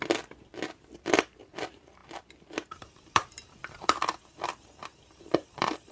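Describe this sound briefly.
Close-miked crunching and chewing as a person bites into crumbly white powdery blocks.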